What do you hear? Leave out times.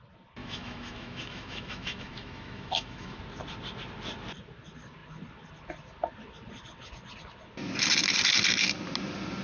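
Close handling sounds of leather sheath work.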